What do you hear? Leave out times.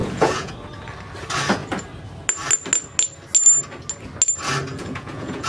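A small knife scraping and shaving a wooden handle blank on a stump anvil.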